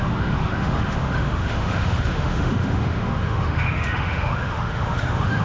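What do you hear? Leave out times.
Emergency vehicle siren in a fast yelp.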